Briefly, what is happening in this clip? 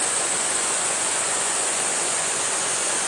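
River water rushing steadily over a low waterfall and rapids, a constant hiss with no breaks.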